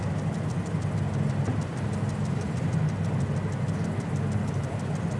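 A steady low mechanical hum, like a running engine, with faint fast regular ticking over it.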